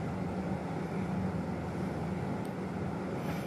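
A steady low hum under a faint even hiss, with no distinct events: room tone.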